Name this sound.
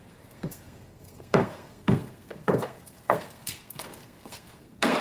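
footsteps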